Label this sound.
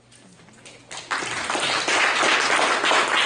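applause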